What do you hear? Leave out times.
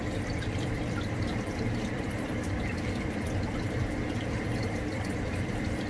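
Aquarium filter running: a steady trickle and drip of water over a low, even hum.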